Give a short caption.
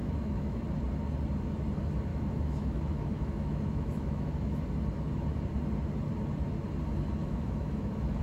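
Steady cabin noise inside a Boeing 737-800 on the ground, its engines and air conditioning humming.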